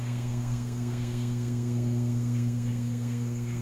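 A steady low hum with overtones and a faint, steady high whine over it, with a few faint short calls in the background.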